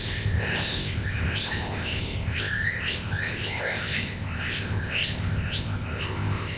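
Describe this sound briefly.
Piglets squealing.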